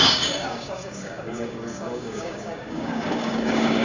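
A single sharp clink, like glass being struck, about a tenth of a second in, ringing briefly, over a low murmur of audience chatter. A steady low note sounds near the end.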